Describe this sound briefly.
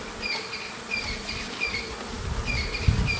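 Insects buzzing.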